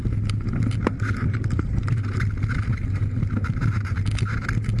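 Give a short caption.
Mountain bike riding fast down a loose stony trail: a steady rumble and crunch of tyres on gravel, with many small clicks and rattles from stones and the bike.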